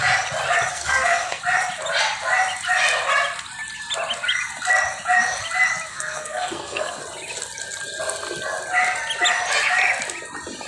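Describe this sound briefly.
A brood of ducklings peeping continuously in a crowd as they feed.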